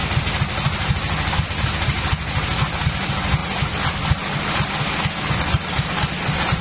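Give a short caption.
Log bandsaw mill running: a steady low machine hum under dense noise filled with fine crackling clicks.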